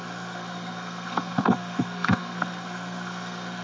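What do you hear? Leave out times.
Computer mouse clicking in four short groups of two to four quick clicks, over a steady electrical hum from the recording setup.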